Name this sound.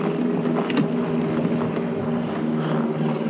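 boat motor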